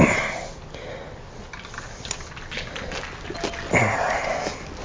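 Small clicks and taps of a metal windshield bracket and a hex-bit ratchet being handled on a motorcycle fork tube, with two louder rustling noises, one at the start and one about four seconds in.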